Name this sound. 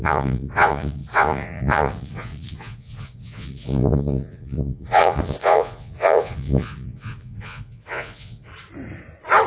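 dog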